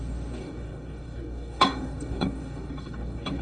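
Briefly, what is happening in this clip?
Scattered sharp clicks and knocks of tableware around a soup bowl over a low steady hum.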